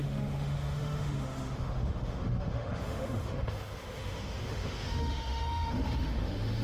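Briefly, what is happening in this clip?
Diesel engines of heavy Hino trucks labouring up a steep dirt hill.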